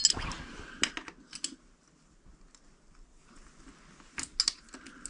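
Light, sharp clicks and snips of hand tools being handled, in a cluster about half a second in and another about four and a half seconds in.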